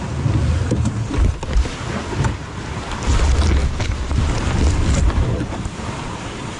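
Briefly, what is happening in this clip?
Plastic kayak being dragged over dry grass and through brush.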